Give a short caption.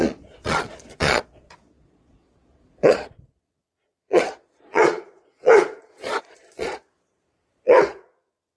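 Red Doberman barking.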